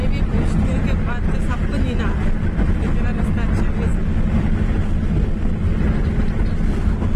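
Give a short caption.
Car cabin noise while driving at speed: a loud, steady low rumble of road and engine, with faint voices.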